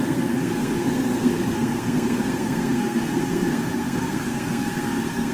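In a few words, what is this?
steam whistle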